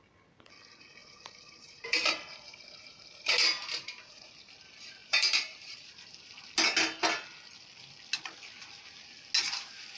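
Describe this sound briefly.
Raw mango wedges sizzling in oil in a kadai.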